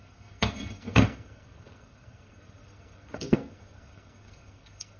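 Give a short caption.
Sharp clicks and knocks of pliers and a circuit board being handled on a workbench while components are cut and pried off a set-top box board.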